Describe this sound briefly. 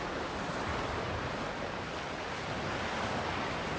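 Sea waves washing against a rocky shore.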